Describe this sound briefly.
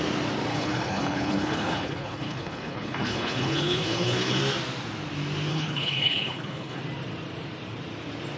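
City street traffic.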